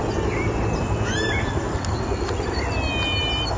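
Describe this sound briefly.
Great kiskadee calling.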